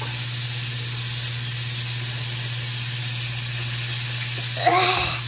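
A steady low hum under a constant hiss, with a short voiced 'mm' about five seconds in.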